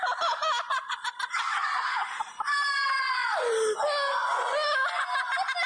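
High-pitched voices laughing and screaming, with quick bursts of laughter at first and a long shriek about two and a half seconds in that drops away in pitch.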